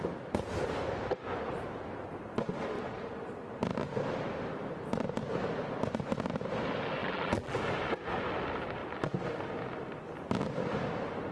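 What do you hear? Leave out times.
Aerial firework shells bursting in quick succession: many sharp bangs over a continuous echoing rumble.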